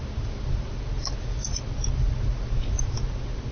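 A few faint computer mouse clicks, some in quick pairs, over a low steady room hum.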